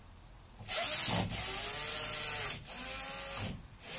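Cordless drill running in two bursts as it drives long screws into the skylight frame. The first, longer run starts about a second in and is loudest at its start; a shorter, quieter one follows near three seconds, with the motor's pitch shifting as the screw bites.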